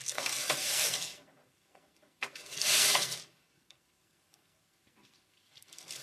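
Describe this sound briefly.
Knitting machine carriage pushed across the needle bed, knitting rows of contrast yarn.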